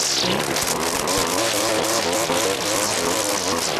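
Stihl gas string trimmer running at high speed, its engine pitch wavering up and down as the line cuts through tall grass.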